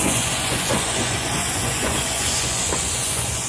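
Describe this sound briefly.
GWR Saint class steam locomotive 2999 'Lady of Legend' moving off slowly: a steady hiss of steam from its open cylinder drain cocks.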